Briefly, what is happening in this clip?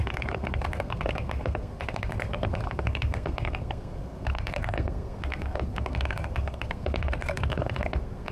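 Fuhlen H75S mechanical keyboard with lubed KTT Strawberry linear switches, fully foamed and tape-modded, with PBT keycaps, typed on fast and continuously. A dense stream of key clacks with a few short pauses.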